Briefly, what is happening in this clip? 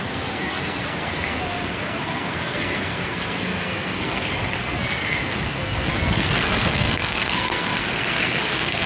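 Wet downtown street ambience.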